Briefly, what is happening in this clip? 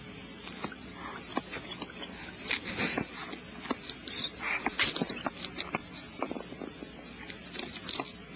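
Steady high-pitched trill of insects chirring without a break.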